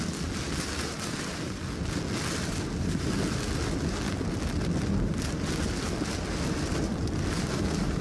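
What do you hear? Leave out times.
Heavy rain pelting a car's windscreen and roof, heard from inside the moving car: a dense, steady drumming made of many small hits.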